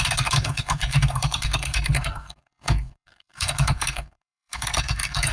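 Computer keyboard typing: a quick run of keystrokes for about two and a half seconds, then, after a pause, a single key and two shorter bursts of keystrokes near the middle and end.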